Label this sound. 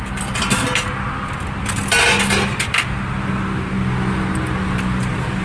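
deep frying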